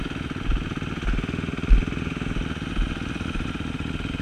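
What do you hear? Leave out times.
2017 Kawasaki KX250F single-cylinder four-stroke engine running at a low, steady idle-level pace, with occasional low thumps.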